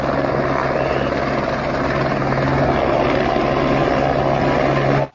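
Helicopter rotor and engine running steadily, cutting off suddenly about four and a half seconds in.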